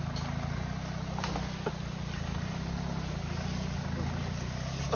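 Toyota Hilux Surf 4x4's engine running steadily at low revs as it crawls along a rough jungle dirt trail, heard from the vehicle's roof rack.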